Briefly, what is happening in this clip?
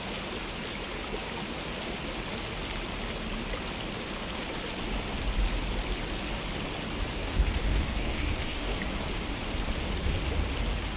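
Steady rushing of a stream's flowing water.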